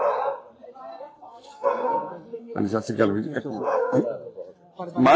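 A dog barking several times, in short separate barks and then a quicker run of them, with people's voices around it.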